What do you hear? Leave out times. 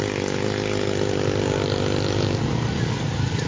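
Small motorcycle engines and a truck engine running, with one engine revving up and down.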